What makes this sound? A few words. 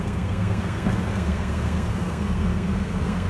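motor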